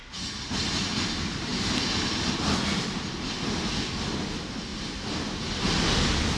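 RATP MF77 metro train arriving out of the tunnel into the station: the rumble of its steel wheels on the rails rises abruptly less than half a second in, then grows louder again about five and a half seconds in as the cars run past alongside the platform.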